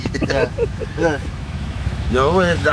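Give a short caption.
Men talking and laughing over a steady low rumble.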